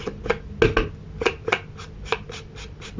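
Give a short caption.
Paper-craft handling at a table: sharp clicks and taps of tools on small cards. They come singly.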